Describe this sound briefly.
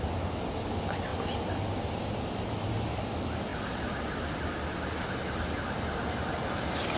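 Fire Maple FMS-117T titanium hose-fed gas stove burning steadily under a pot, an even rushing noise.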